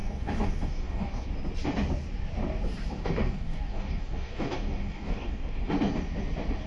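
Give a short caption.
Meitetsu 9500 series electric train running, heard from inside the front car: a steady rumble with irregular clicks as the wheels pass over rail joints.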